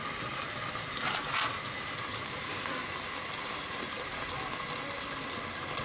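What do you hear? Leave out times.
Tomato sofrito simmering in a large stainless steel pot, a steady soft bubbling hiss.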